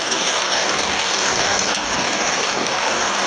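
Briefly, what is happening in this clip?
Vintage Marx electric toy trains running on metal track: a steady whir of the motors with a continuous rattling clatter of wheels over the rails.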